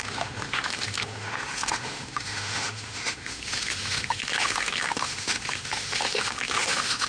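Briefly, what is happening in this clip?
Wet sand-cement lumps crumbling in hands in a basin of water: gritty crackling as the lumps break, with sloshing and water trickling and pouring off them, in an irregular, unbroken run.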